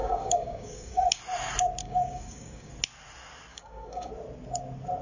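Sharp clicks from a Guevara twin-jet torch lighter being operated and adjusted by hand, several spread irregularly with the loudest about a third and halfway in.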